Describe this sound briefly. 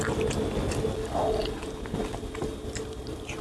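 Close-up eating sounds: chewing with wet mouth clicks, and fingers squeezing and scooping rice with sambal off a banana leaf.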